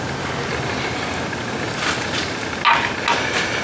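Two sharp clicks about half a second apart, late on, as the Kwikset lock cylinder plug with its key is handled.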